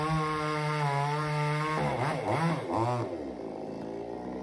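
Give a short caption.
Two-stroke chainsaw cutting through a coconut palm trunk.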